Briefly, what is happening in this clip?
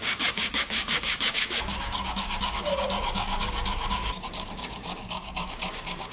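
A sandpaper strip pulled rapidly back and forth around a turned beech chisel handle, shoe-shine style, rasping in fast regular strokes. The sanding comes in several stretches that stop and start abruptly, with scattered clicks and knocks between them.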